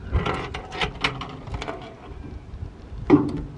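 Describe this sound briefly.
Under-tray toolbox door on a ute being swung shut and its T-handle latch worked: a string of metal clicks and knocks.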